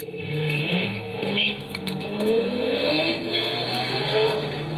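Cars accelerating hard from a standstill, engines revving with their pitch rising twice, with a brief loud sound about one and a half seconds in.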